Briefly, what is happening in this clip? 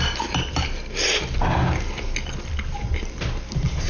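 Metal spoons scraping and clinking against ceramic plates of chicken stroganoff, rice and shoestring potato sticks, in irregular scoops.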